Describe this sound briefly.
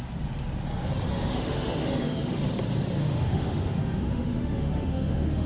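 City bus engine and road noise heard from inside the cabin: a steady low rumble with a faint engine hum.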